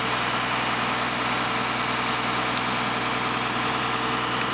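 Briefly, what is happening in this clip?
Small auger dredger's engine running steadily.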